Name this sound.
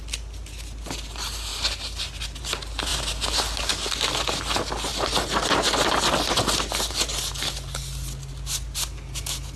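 paper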